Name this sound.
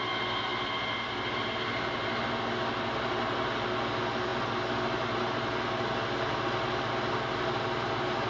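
lathe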